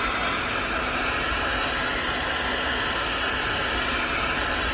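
Handheld gas torch flame hissing steadily as it heats a solder-seal connector on a wire splice.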